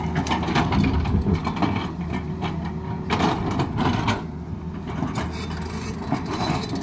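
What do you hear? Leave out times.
Tata Hitachi crawler excavator's diesel engine running steadily under load while the bucket digs into a rocky slope, with repeated crashes and scrapes of rock and earth.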